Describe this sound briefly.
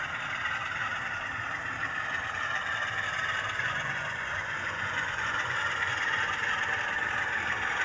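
An OO gauge Bachmann Class 47 model's DCC sound decoder plays a Class 47 diesel engine under power through the model's small loudspeaker.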